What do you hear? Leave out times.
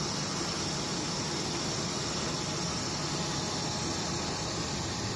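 Pet-feed pellet production machinery running: a steady mechanical drone from the extruder and conveyor line.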